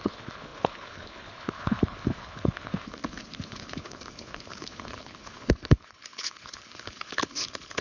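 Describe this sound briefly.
Rain falling, with sharp single drops tapping close to the microphone.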